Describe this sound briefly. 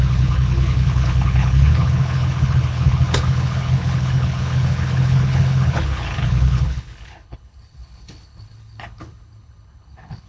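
Jeep Wrangler engine idling steadily.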